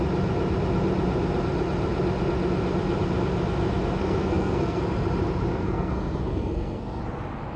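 Chevrolet Duramax 6.6-litre turbo diesel engine of a shuttle bus idling, heard up close from under the chassis as a steady drone with a low hum. It fades somewhat near the end.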